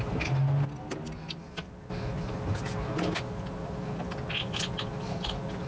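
A few light clicks and taps, scattered and irregular, over a faint steady low hum.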